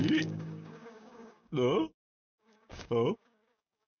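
A drum roll ends in a crash right at the start, ringing off over about a second, then two short hummed vocal grunts follow, about a second apart.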